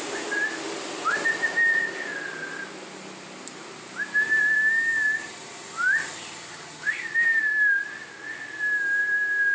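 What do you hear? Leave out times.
A person whistling: a quick run of short rising whistled notes.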